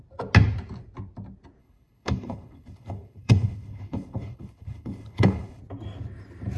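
Hand socket ratchet tightening a bolt on a snowblower's rubber auger paddle: irregular clicking and scraping strokes as the handle is worked back and forth, with a few louder strokes.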